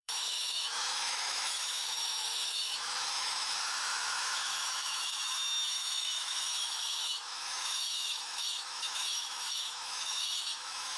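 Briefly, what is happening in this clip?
Handheld angle grinder cutting and grinding a block of sandstone: the motor's steady whine under the gritty scraping of the disc on stone.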